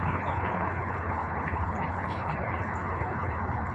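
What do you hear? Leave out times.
Birds chirping in short, scattered high calls over a steady low rumble.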